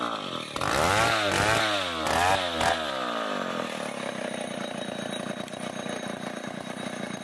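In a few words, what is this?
chainsaw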